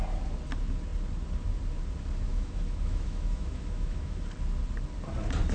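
Steady low rumble of room and sound-system noise with a faint steady hum, a couple of faint clicks, and a brief bit of voice near the end.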